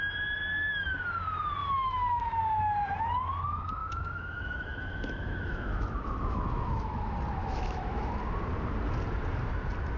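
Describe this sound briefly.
Emergency vehicle siren.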